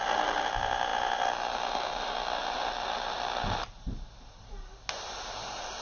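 FM inter-station static hiss from an Aiwa RS-44 pocket radio's small speaker while its tuning wheel is turned between stations, with a few soft handling knocks. About three and a half seconds in, the hiss drops away for about a second, then comes back steadier.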